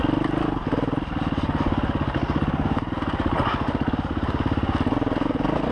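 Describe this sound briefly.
KTM EXC-F 350 enduro motorcycle's single-cylinder four-stroke engine running under constantly changing throttle while riding, pitch rising and falling, with a few short knocks along the way.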